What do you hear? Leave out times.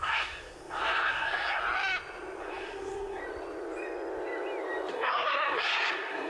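Blue-and-yellow macaw squawking.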